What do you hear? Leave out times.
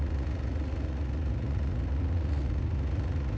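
Bus engine running with a steady low drone, heard from inside on the upper deck as the bus slows to a stop at traffic lights.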